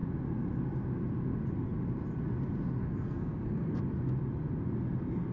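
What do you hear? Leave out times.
Steady cabin noise inside a Boeing 737 MAX 8 airliner on descent for landing: a constant rush of airflow mixed with the drone of its CFM LEAP-1B turbofan engines, over a low steady hum.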